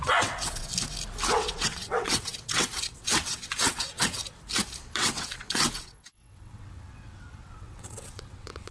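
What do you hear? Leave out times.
A thin rod jabbed again and again into gritty bonsai soil mix in a terracotta pot, a run of sharp crunching stabs that settles the soil around the newly potted stump.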